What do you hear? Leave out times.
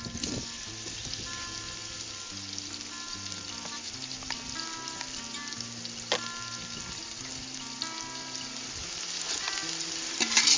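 Chopped onions, green chillies and tomatoes sizzling in hot oil in a metal pot.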